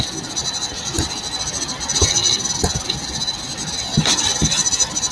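Computer mouse clicking, a handful of single sharp clicks at uneven intervals, the loudest about four seconds in, over a faint steady background hum.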